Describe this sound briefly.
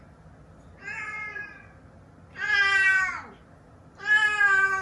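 Young domestic cat meowing repeatedly: a faint meow.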